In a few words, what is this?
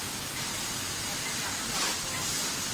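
factory machinery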